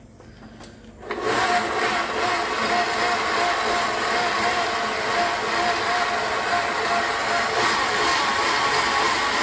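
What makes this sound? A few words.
stand mixer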